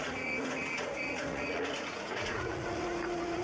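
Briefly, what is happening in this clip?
Heavy construction machinery working: a reversing alarm beeping rapidly over a diesel engine, with metallic clanks.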